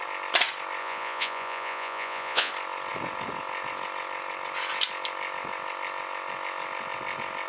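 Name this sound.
air compressor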